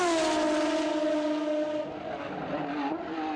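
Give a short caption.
Formula Renault 2.0 single-seater race cars' four-cylinder engines at high revs, heard from trackside across several cut-together clips. The engine note glides down and steps up as the cars pass, brake and change gear.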